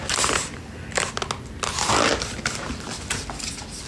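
Soft rustling and crinkling of paper with a few light clicks as a hardcover picture book is handled and a page is turned.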